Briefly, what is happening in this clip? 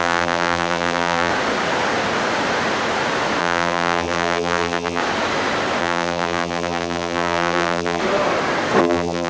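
A steady, even rushing hiss that does not change, with no distinct events.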